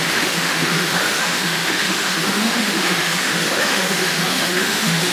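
Steady, even hiss of room background noise, with no distinct event.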